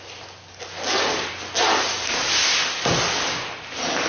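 Zip of an Arc'teryx Brize 25 rucksack being pulled open in a few strokes, with the pack's nylon fabric rustling as it is handled.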